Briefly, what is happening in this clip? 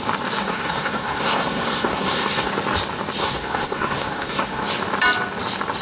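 Onions and cornstarch sizzling in hot oil in a cast iron skillet, a steady hiss, while a wooden spatula stirs and scrapes across the pan in repeated strokes.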